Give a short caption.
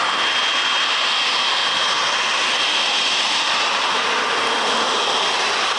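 Boeing 777's twin jet engines at low taxi power as the airliner rolls past.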